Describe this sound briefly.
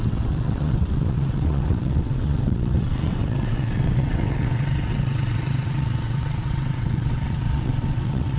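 Motorcycle engine running at a steady cruise.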